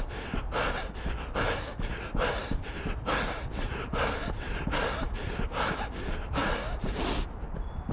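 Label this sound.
breathing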